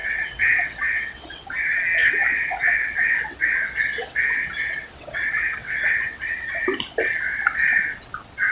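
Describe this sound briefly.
A bird chirping over and over in quick runs of short notes, over a steady, thin, high whine.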